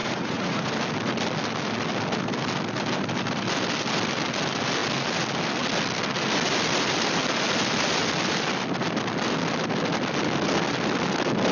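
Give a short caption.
Motorcycle engines running as a group of bikes rides along, under heavy wind buffeting on the microphone that comes in stronger gusts of hiss now and then.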